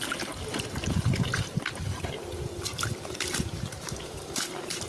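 Thick wet mud squelching and sloshing as hands and a plastic basket work through it, with a handful of short, sharp wet slaps and smacks scattered through.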